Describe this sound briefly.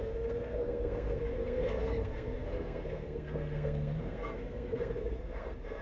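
Off-road vehicle driving a rocky dirt trail: a steady engine drone with tyres over gravel and scattered knocks and rattles.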